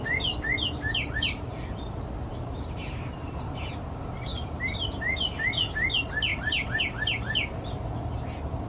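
Northern cardinal singing: two phrases of quickly repeated slurred whistles, about three notes a second, the second phrase starting about four seconds in. A steady low rumble runs underneath.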